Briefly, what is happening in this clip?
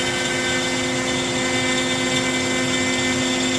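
Longmill MK2 CNC router's spindle motor running with a steady hum and whine while it carves a 3D relief into a wooden board.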